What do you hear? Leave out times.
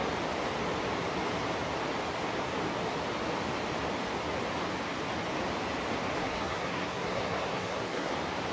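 Shomyo Falls, a 350 m waterfall, and the rocky stream below it: a steady, unbroken rush of falling and running water.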